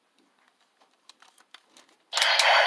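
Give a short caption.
Power Rangers Beast X Morpher toy handled.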